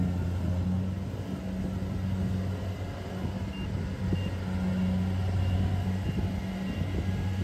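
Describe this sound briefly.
Kubota DC70 rice combine harvester's diesel engine running steadily under load as the machine cuts and threshes rice, a constant low hum.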